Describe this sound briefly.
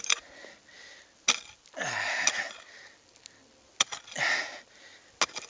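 Pickaxe striking hard, compacted soil.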